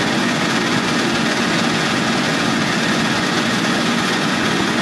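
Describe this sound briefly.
A steady low mechanical hum over an even background hiss, unchanging throughout.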